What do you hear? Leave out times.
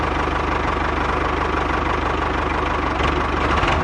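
Tractor engine running steadily with a fast, even knocking beat, going with the toy tractor as it drives off pulling its trailer.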